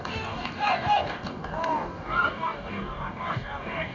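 Several voices shouting and calling out at a youth football match, with short unintelligible calls rising and falling in pitch. A few sharp knocks come among them.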